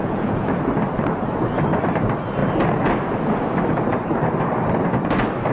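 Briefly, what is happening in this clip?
Fireworks salute: a dense, continuous rumble of shell bursts with many sharp cracks scattered throughout, none standing much above the rest.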